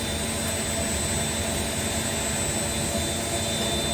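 Washing machine running: a steady, loud rumble and drone with a low, even hum.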